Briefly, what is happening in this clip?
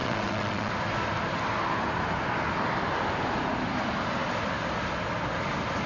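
Highway traffic going past.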